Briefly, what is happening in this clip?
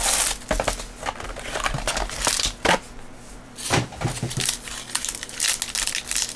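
A foil-wrapped trading-card pack being handled and torn open: irregular crinkling, rustling and tearing of foil, with scattered sharp ticks from the cardboard box being opened.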